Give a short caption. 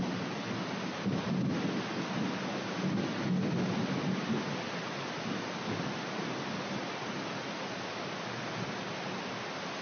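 Thunderstorm.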